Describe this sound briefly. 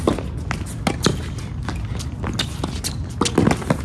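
Tennis rally: a string of sharp racket strikes and ball bounces at irregular intervals.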